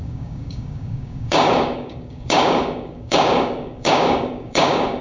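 .22 Walther GSP target pistol firing five shots, about one a second and getting slightly quicker, each report followed by a short echo that dies away.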